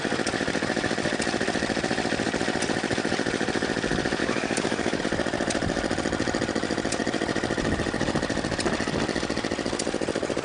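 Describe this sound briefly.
Small vintage stationary engines running steadily with a fast, even beat, one driving a small water pump by a flat belt.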